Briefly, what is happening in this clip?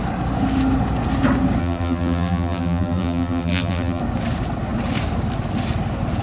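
IMT 542 tractor's diesel engine running steadily under load, driving a SIP Tornado 40 trailed forage harvester as it chops standing maize, with wind rumbling on the microphone.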